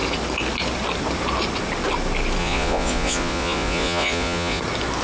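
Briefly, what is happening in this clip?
Close-up chewing of a bite of chicken pesto pizza: scattered wet mouth clicks and soft crunches.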